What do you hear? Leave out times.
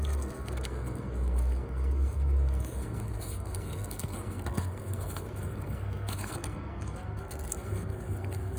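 Plastic cling wrap crackling and foam meat trays being handled, with scattered sharp clicks and taps.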